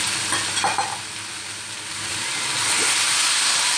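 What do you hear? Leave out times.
Sliced shallots, garlic and ginger sizzling in oil in a pan, stirred with a wooden spatula.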